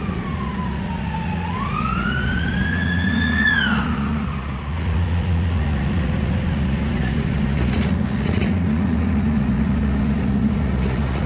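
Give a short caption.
Diesel engine of an Alexander Dennis Enviro400 double-decker bus running on the move, heard inside the passenger cabin as a steady low drone that changes pitch as the bus pulls and eases off.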